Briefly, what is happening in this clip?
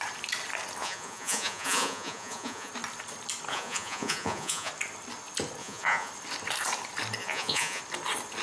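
A person eating with bamboo chopsticks from a stainless-steel bowl: chewing, slurping and smacking of hot food, with many short ticks and clinks of chopsticks against the metal bowl throughout.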